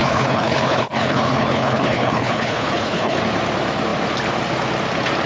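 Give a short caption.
The pusher propeller engine of a single-engine amphibious plane droning steadily as it taxis on the water.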